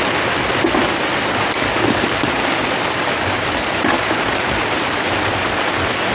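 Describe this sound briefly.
Steady rain falling, with scattered sharp taps.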